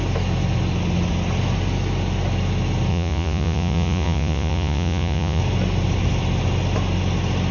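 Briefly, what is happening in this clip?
Kioti DK4510 tractor's diesel engine running steadily.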